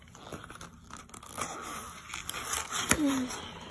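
Tape being picked and peeled off a small paperboard box, scratchy tearing and crinkling with scattered clicks, and a sharp snap about three seconds in.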